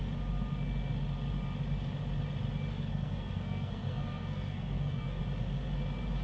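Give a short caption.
Heavy construction machinery's diesel engine running steadily, a low even hum.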